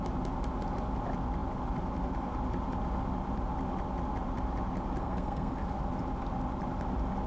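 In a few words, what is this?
keyboard switch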